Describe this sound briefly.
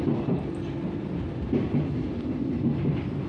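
Arriva regional passenger train running on the track, heard from inside the carriage: a steady low rumble with a held hum and some irregular clatter.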